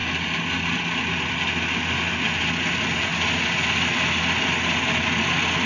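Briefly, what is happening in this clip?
Daedong combine harvester's diesel engine and machinery running steadily while cutting rice.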